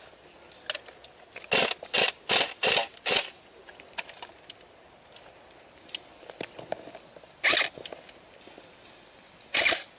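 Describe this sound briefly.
Airsoft gun firing single shots.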